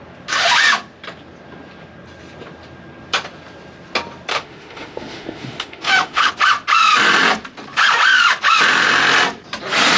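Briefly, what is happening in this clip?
Yellow cordless power tool run in a string of short bursts that climb in pitch as it spins up.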